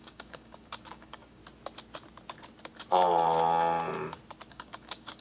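Computer keyboard typing: irregular, quick key clicks throughout. About three seconds in, a held hum, slightly falling in pitch and lasting just over a second, is the loudest sound.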